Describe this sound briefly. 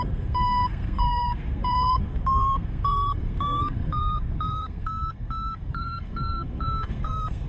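Paragliding variometer beeping in rapid pulses.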